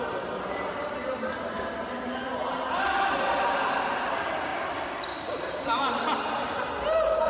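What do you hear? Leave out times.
Badminton rally: rackets repeatedly striking a shuttlecock in sharp, irregular hits, with voices in the background of a large hall.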